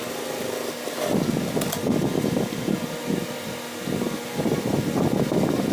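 Cotton shirt fabric rustling and brushing as a sleeve and cuff are handled and turned, over a faint steady hum, with one sharp click about one and a half seconds in.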